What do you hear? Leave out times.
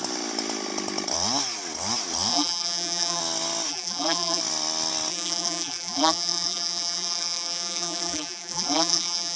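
Husqvarna two-stroke chainsaw running under load as it rips lengthwise through a bayur log.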